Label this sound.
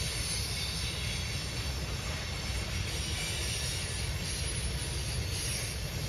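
freight train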